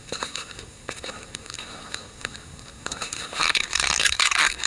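Fingers handling the quadcopter's 808 keychain camera right at its microphone as it is picked up off dry grass: scattered clicks, then dense crackling and rubbing for about a second and a half near the end.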